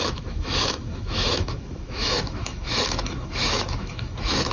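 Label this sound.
sand chewing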